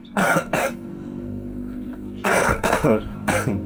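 Coughing: two quick coughs just after the start, then a run of three more about two and a half seconds in.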